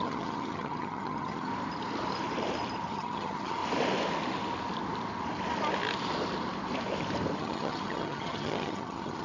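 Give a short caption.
Small waves lapping on a sandy shore under a steady rushing outdoor noise.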